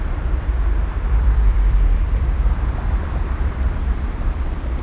strassen- und bahnverkehr am stärksten befahrenen platz von köln - aufnahme: morgens
soundmap nrw: